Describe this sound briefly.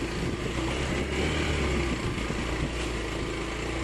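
Motorcycle engine running steadily while riding a rough dirt and gravel road.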